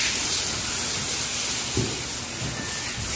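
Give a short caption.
Garden hose spray nozzle spraying water onto a horse's coat.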